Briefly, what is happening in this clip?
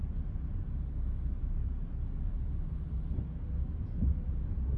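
Steady low rumble inside a car stopped in traffic in the rain.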